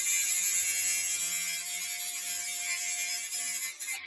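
DeWalt 18-volt cordless angle grinder grinding the steel edge of a lawn mower blade: a steady, hissing grind with a thin whine under it. The dull, rounded-over edge is being ground back to an angle to sharpen it.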